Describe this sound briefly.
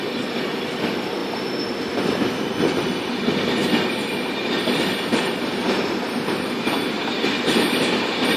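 ÖBB Railjet passenger coaches rolling past as the train pulls out, a steady rumble of wheels on rail with occasional clicks over the joints, growing slowly louder as it gathers speed.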